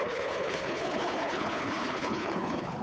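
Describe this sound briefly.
F-4 Phantom jet fighter flying past, its twin J79 turbojets making loud continuous jet noise.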